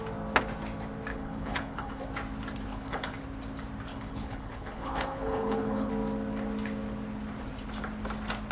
Berlin Bürknerstr., backyard window - church bells, melting snow
sunday morning church bells, drip drop of melting snow. for whatever reason, the bells are way louder and closer than usual. (Sony PCM D50 XY)